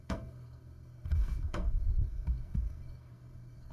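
Scattered clicks and knocks from a computer keyboard and mouse as a web search is entered and the results are scrolled. The strongest knock, with a low thud, comes about one and a half seconds in. A faint steady high-pitched tone runs underneath.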